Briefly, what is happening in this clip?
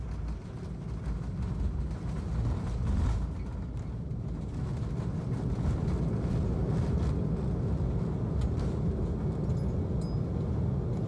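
Cabin noise of an Embraer E195 on final approach: a steady rumble from its twin turbofans and the airflow.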